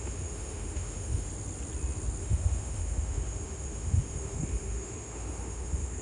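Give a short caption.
Steady high-pitched insect chorus running without a break.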